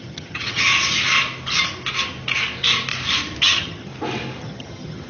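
Wooden spatula stirring whole spices (panch phoron, bay leaf, dried chilli) frying in oil in a non-stick wok: a run of quick scraping strokes over about three seconds, then one softer stroke.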